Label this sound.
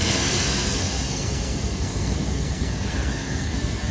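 train air release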